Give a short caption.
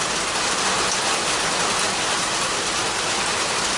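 Steady rain falling on dense tree and shrub foliage: an even hiss with scattered louder drop ticks.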